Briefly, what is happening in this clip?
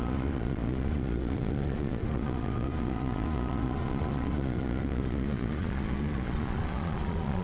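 Reliant 750cc four-cylinder race engine of a Jeffrey Mk3b sports racer, heard from the cockpit: steady revs on the line.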